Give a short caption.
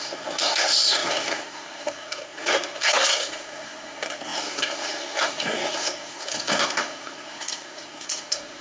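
Plastic case of an Atari 1050 floppy disk drive being handled and opened, its top cover lifted off: irregular clicks and knocks of plastic parts, scattered through the whole time.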